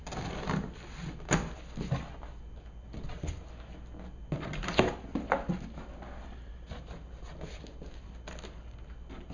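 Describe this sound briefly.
Cardboard shipping box being opened by hand: packing tape slit with a box cutter and the flaps pulled open and folded back, giving irregular rustles, scrapes and dull thunks of cardboard.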